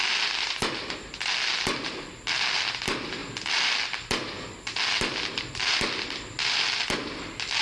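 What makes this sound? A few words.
fireworks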